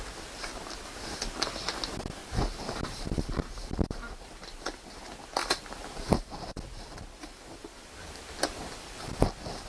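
Self-adhesive wood-grain vinyl wallpaper being pressed and smoothed over a table edge by hand: faint, irregular crackling and rustling with scattered sharp clicks and soft taps.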